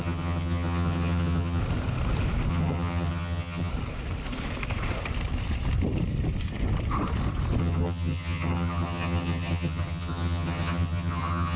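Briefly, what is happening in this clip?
Mountain bike descending a dry, rocky trail at speed: wind buffeting the microphone over a steady rumble of tyres on dirt and gravel, with frequent short knocks and rattles from the bike over rocks.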